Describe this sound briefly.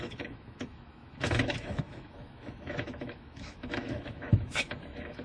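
A girl's muffled, stifled laughter with scattered small clicks and rustles, coming in short irregular bursts.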